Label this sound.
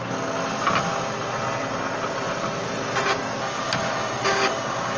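factory machinery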